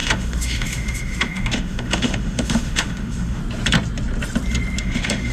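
Small clicks and taps of plastic parts being handled as new pickup and separation rollers are fitted into an HP LaserJet Pro 200 color printer's paper-feed area, over a steady low hum.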